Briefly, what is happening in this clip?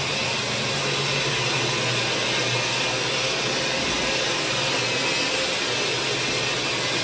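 Carpet-cleaning hot water extraction wand under truck-mount suction: a steady rush of air.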